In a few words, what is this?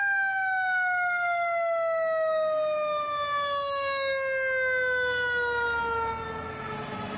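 siren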